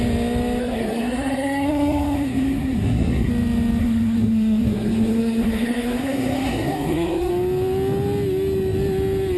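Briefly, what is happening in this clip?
BMW S1000RR inline-four engine heard from on board at track speed. The revs climb and fall through the corners, and the pitch drops sharply at gear changes, over a steady rush of wind.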